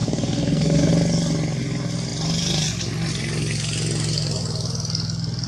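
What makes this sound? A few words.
vehicle engine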